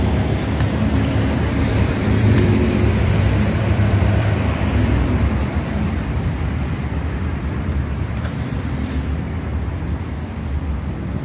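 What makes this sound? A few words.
bus engine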